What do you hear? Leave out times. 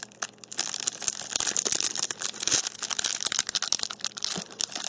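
Shiny plastic snack sleeve from a box of Toppo sticks crinkling and crackling as it is handled and worked open, with many small sharp crackles.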